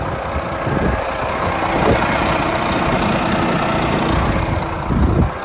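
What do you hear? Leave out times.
A Renault T460 tractor unit's 460 hp Euro 6 diesel engine idling steadily.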